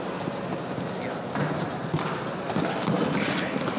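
Cardboard box crunching, rustling and tearing as a young tiger bites and paws at it, with scattered knocks. The sharpest knock comes about three seconds in.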